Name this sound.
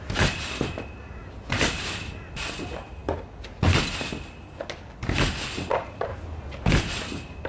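trampoline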